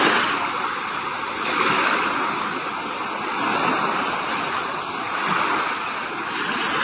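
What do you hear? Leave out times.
Soft ocean surf breaking and washing up the shore.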